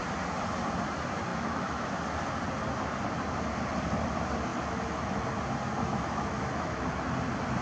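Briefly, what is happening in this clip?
Airplane flying over.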